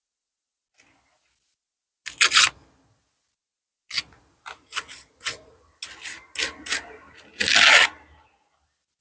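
Lime mortar being scraped and worked on a hand hawk: starting about one and a half seconds in, a series of short scraping, crunching sounds, the loudest near the end.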